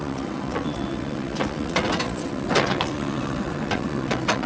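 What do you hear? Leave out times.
JCB 3DX backhoe loader's diesel engine running steadily while the backhoe digs soil, with scattered sharp clanks and knocks from the bucket and arm.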